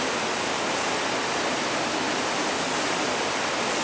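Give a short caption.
Steady rush of turbulent water in the filter boxes of a water treatment plant's filtration unit: an even, unbroken hiss with no changes.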